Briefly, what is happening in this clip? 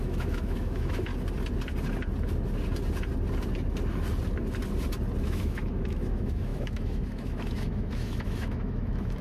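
Steady low rumble of an idling pickup truck heard from inside the cab with the window open, with repeated rustling, scraping and handling clicks as papers are searched for.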